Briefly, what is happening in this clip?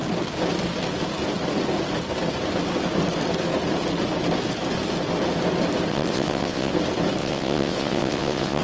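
Steady rain falling outside a window: an even, unbroken hiss with no pauses.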